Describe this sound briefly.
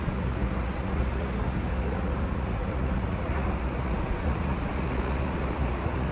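Steady city street ambience dominated by the rumble of passing road traffic.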